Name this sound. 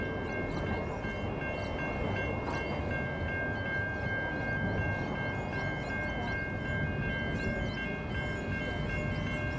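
crossing bell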